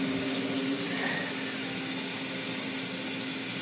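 Shower water running as a steady hiss, with a steady low hum under it that drops slightly in pitch about a second in.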